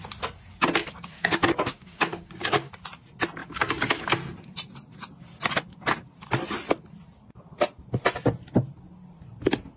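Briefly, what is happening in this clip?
Cosmetic jars, bottles and glass perfume bottles are set down one after another on clear acrylic organiser shelves.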